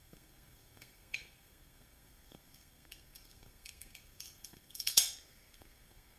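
Shrimp and snow crab shells being peeled and cracked by hand: scattered small clicks, one crack about one and a half seconds in, and a louder cluster of crackling snaps around five seconds in.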